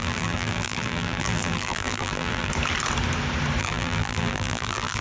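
Irregular light clicks and taps of plastic makeup cases being handled, a little louder around the middle and near the end.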